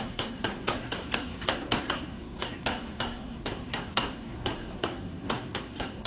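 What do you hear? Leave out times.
Chalk tapping and scraping on a blackboard as words are written out.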